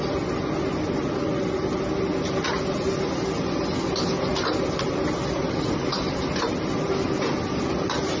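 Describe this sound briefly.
Steady roar of a wok burner and kitchen exhaust with a steady hum, and scattered sharp clinks of a metal ladle striking the wok during stir-frying.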